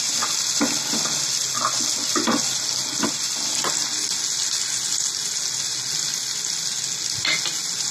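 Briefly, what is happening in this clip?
Chopped onions and a green chilli frying in butter in a non-stick pan: a steady sizzle with scattered pops.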